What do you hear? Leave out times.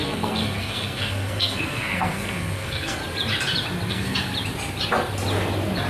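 Small birds chirping: many short, quick, high chirps scattered throughout, over a steady low hum.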